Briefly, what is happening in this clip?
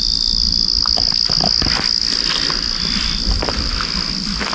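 Steady chorus of insects in the woods, a constant high-pitched drone, with a few scattered light clicks.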